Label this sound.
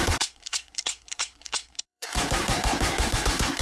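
gunfire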